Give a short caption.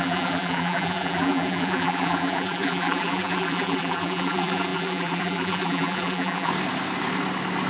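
Case 430 skid steer's diesel engine running steadily as the machine drives along a dirt track.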